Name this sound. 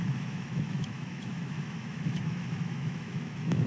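wind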